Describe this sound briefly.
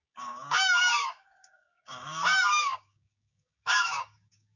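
White domestic geese honking.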